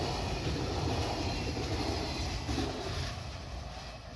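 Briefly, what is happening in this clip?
A freight train hauled by a JR Freight EF210 electric locomotive passing close by.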